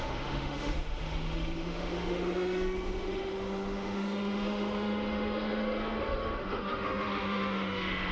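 McLaren 720S GT3 EVO race car's twin-turbo V8 pulling away at low speed, its note rising slowly and steadily, with a brief stutter near the end.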